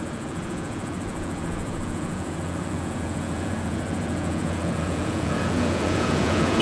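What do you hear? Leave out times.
A Massey Ferguson combine harvester's diesel engine drives past on the road.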